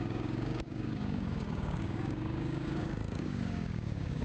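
Motorcycle engine revving up and down at low speed, heard close from the bike being ridden. Its pitch rises and falls several times, with a sharp break a little under a second in.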